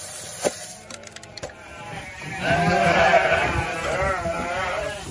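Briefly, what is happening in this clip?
Shelled corn pouring from a feed bin chute into a plastic bucket, a steady hiss.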